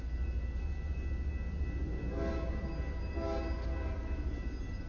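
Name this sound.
train horn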